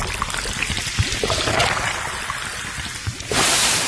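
Carbonated cola poured over ice in a glass, fizzing and crackling with small clicks, with a louder burst of hissing near the end.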